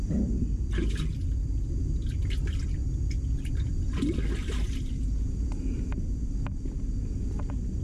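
Water sloshing and splashing in a tank as a hand moves through it, in several short bursts during the first half, over a steady low rumble.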